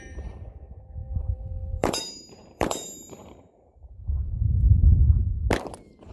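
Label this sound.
handgun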